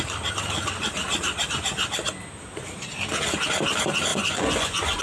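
A wire whisk beating a thick semolina-and-flour batter in a bowl: quick, light scraping strokes of the wires against the bowl, louder and more distinct from about three seconds in.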